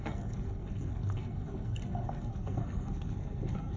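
Cooked lasagna noodles, slick with olive oil, being mixed by hand in a glass bowl: a faint slippery rustle of pasta with a few soft clicks.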